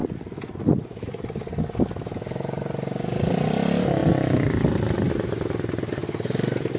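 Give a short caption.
110 cc pitbike's small single-cylinder four-stroke engine running and revving as it is ridden, its pitch rising and falling with the throttle.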